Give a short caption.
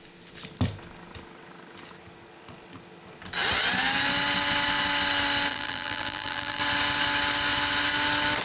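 Cordless drill boring into the base of a diecast Corgi Toys Aston Martin DB5 model. A few short trigger blips come first.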